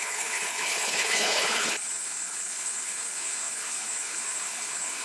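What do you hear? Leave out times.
Axial SCX6 1/6-scale RC crawler's electric motor and geared drivetrain whirring as it drives over a dirt trail, over a steady high hiss.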